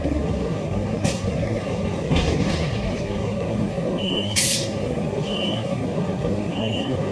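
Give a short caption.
Steady hum inside a stationary Queensland Rail EMU electric train car.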